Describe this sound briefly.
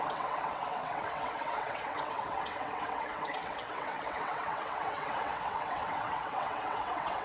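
Steady rain falling, an even hiss sprinkled with many small ticks of drops striking.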